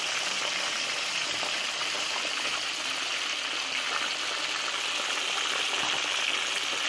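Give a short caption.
Whole tilapia frying in hot oil in a pan: a steady sizzle with a few sharp pops.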